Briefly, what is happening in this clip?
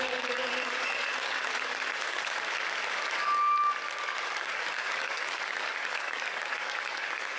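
Audience applauding, steady clapping throughout.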